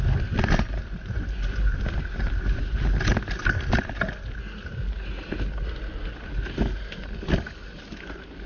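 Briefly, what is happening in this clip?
Mountain bike riding along a rough dirt singletrack, with scattered rattles and clicks from the bike over the uneven trail. Wind rumbles on the microphone.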